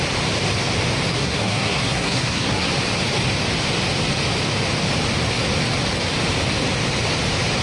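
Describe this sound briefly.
Tamsa river in flood, its torrent of muddy water rushing past in a steady, unbroken roar.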